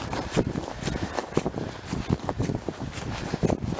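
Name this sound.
footsteps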